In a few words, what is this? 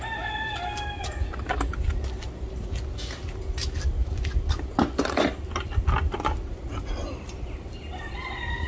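rooster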